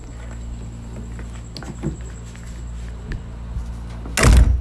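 Steady low hum of a small room with a few faint light ticks, broken by one loud, short thud about four and a half seconds in.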